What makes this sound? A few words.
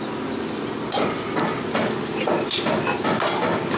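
knocking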